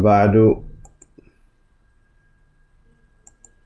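A man's voice gives a short held sound without clear words, under a second long. After it comes quiet with a few faint clicks, a cluster about a second in and two more past three seconds.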